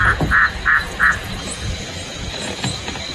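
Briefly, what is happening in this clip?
Scattered knocks and clacks of wooden plates, wooden cutlery and a small aluminium cooking pot being set down on a wooden table.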